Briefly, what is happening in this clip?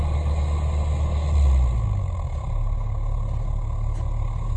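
Compact excavator's diesel engine idling with a steady low throb.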